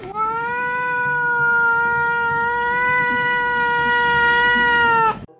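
A domestic cat holding one long, drawn-out meow at a steady pitch for about five seconds, which then cuts off abruptly. A brief noisy burst comes just before it at the very start.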